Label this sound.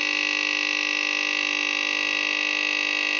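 espresso machine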